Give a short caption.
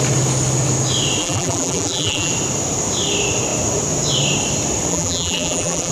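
Insects chirping steadily.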